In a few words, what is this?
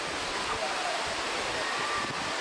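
waterfall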